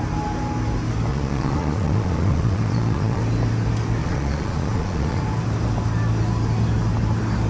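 A steady low machine hum, getting louder about a second in, over outdoor city traffic background.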